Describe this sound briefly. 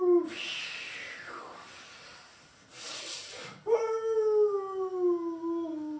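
A person's voice crying in long, falling, wailing howls, with loud breathy gasps between them.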